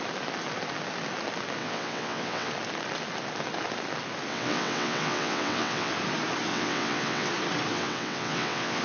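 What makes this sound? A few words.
rain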